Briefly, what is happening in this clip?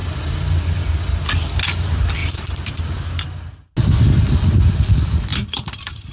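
A car tyre rolling slowly over plastic scrub brushes on asphalt.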